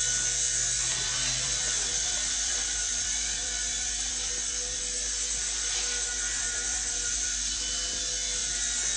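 Small indoor RC helicopter in flight, its motor and rotor giving a steady high-pitched whine.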